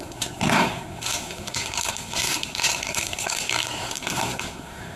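Foil wrapper of a Popas chocolate candy egg crinkling and tearing as it is unwrapped by hand: a dense run of sharp crackles, loudest about half a second in, that dies away near the end.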